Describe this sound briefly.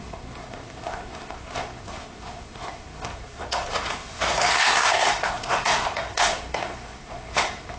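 Scattered clicks and short scraping rattles of screws being undone from the plastic back panel of a toy keyboard.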